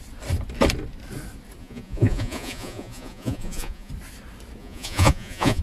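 Manual gear lever of a Land Rover Discovery being moved by hand with the engine off: a few faint clicks and knocks spaced a second or so apart, the shift going smoothly.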